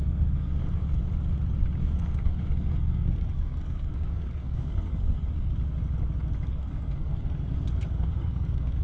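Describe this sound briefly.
Harley-Davidson V-twin motorcycle engine running steadily at low road speed.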